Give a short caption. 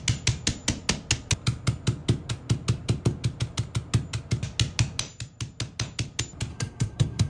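Hammer pounding coffee beans: a few separate blows.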